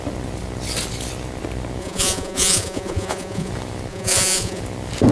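Handling noise as a clear vinyl pattern sheet is laid out and slid on chipboard: three short swishes, then a single sharp knock about four and a half seconds in.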